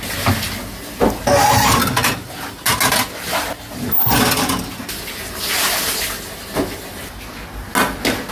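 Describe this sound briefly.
Metal cutlery and dishes clinking and clattering irregularly as they are handled and put into a dishwasher rack, with many sharp clinks and knocks.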